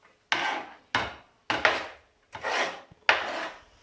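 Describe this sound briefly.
A kitchen knife scraping across a plastic cutting board in a string of short strokes, sweeping finely chopped onion off onto a plate.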